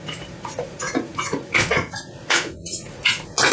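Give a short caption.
A deck of oracle cards being shuffled by hand: a run of irregular sharp snaps and slaps of the cards, about half a dozen of them standing out.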